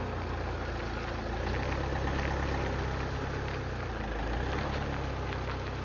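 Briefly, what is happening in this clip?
Fiat Ducato van's diesel engine running at low revs as the van creeps and turns at walking pace, its note rising slightly now and then.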